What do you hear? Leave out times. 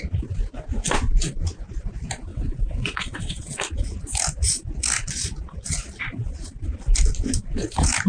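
Paper and card rustling and crackling in irregular short bursts, with small scissors snipping card and a needle and thread being pulled through paper sheets.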